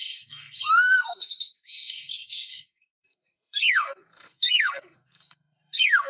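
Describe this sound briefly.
Hill myna calling.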